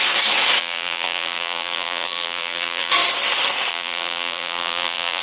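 Green beans sizzling in a hot steel wok, with a few metal scrapes and clicks from a wok spatula stirring them. The little water added is boiling off fast.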